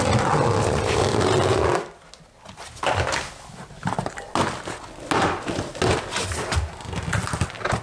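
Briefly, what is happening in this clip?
Old vinyl sheet flooring being pried up with a hand tool and torn and peeled back by hand: irregular crackling, tearing and scraping.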